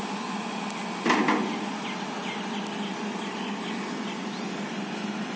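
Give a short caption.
JCB JS140 tracked excavator's diesel engine running steadily as the machine levers itself on its boom and bucket at the edge of a flatbed truck.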